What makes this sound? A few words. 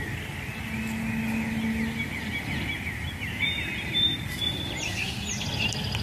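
bird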